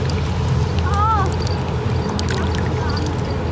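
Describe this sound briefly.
River water lapping and trickling among shore rocks in shallow water, over a steady low hum.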